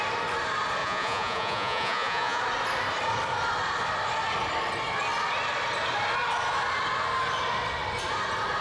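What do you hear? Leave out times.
Handball game sound: the ball bouncing on the wooden court floor amid shouting from players and courtside supporters.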